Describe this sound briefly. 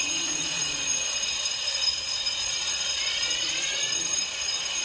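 Fire alarm sounders going off continuously with steady high-pitched tones, set off by testing a ceiling smoke detector with aerosol test smoke.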